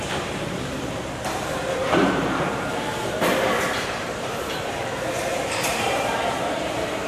Maxcanú - Mexique
Ambiance sonore à l'intérieur du marché couvert
Maxcanú, Yucatán, México, 21 October 2021